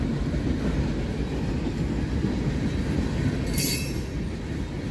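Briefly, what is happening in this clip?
Freight train boxcars rolling past at close range, a steady rumble of steel wheels on rail.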